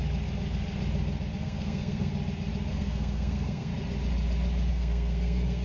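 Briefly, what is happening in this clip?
1962 Chevrolet Corvette 'Fuelie', its fuel-injected 327 V8 idling steadily.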